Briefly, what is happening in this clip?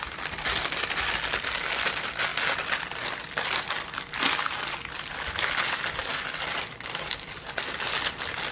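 Clear plastic packaging bag crinkling and crackling without a break as hands handle it and open it.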